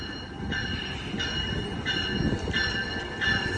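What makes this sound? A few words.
train bell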